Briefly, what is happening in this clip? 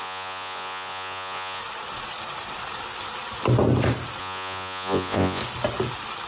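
Curry sizzling steadily in an aluminium pan on high heat.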